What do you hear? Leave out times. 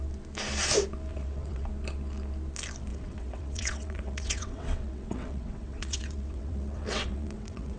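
Close-up chewing of soft whipped-cream cake: wet, sticky mouth clicks and smacks coming irregularly, over a steady low hum.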